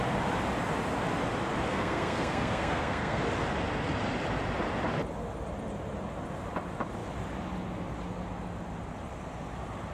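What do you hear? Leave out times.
Tram running along the track.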